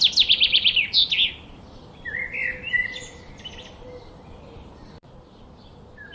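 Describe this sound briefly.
Songbirds singing: quick chirps and warbled notes with a fast trill.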